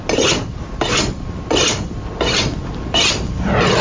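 A steel knife blade being honed on a sharpening steel whose point rests on a cutting board. Five even downward strokes, each a short metallic scrape, come about one every 0.7 seconds. A rising whoosh swells near the end.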